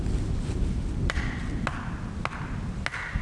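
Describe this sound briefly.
A wooden stake being driven into the ground with the back of an axe head.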